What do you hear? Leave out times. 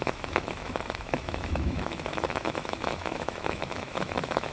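Heavy rain falling on a tarp shelter and tent: a steady, dense patter of drops.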